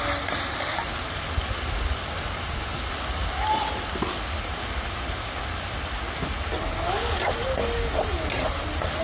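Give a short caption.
Minced meat frying in a steel wok, sizzling steadily, while a metal spatula scrapes and clacks against the pan.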